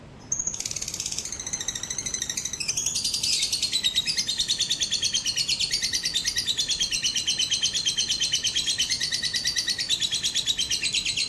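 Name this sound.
lovebird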